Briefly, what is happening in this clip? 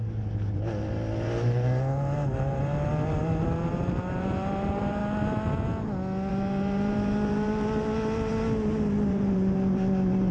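Open-wheel formula race car's engine heard onboard at racing speed.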